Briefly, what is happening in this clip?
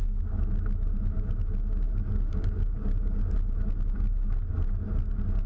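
Doorless off-road vehicle driving steadily along a rough dirt track: a constant low rumble of engine and tyres on gravel, with a few small clicks and rattles scattered through.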